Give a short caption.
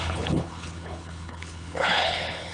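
A person sniffing a few times, with small clicks and knocks, over a steady low hum.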